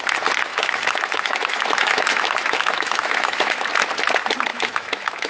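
Crowd applauding, a dense patter of many hands clapping that thins out near the end.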